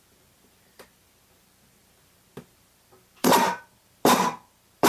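Small-engine electric starter motor bench-tested straight off a jump pack, spinning up in three short bursts of about half a second each with a whirring whine as the ground lead is touched on and off. Two faint ticks from the lead touching come first. The starter spinning on direct 12 volts shows it works.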